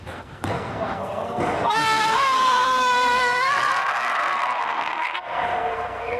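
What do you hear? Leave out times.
Basketball dribbling and bouncing on an indoor gym floor, sharp repeated bounces echoing in the hall, mixed with players' voices and calls.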